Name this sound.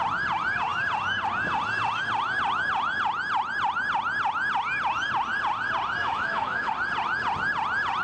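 siren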